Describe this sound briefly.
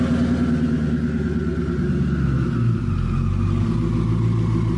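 Twin-turbocharged 5.0 L Coyote V8 of a 2019 Ford Mustang GT starting up: short cranking.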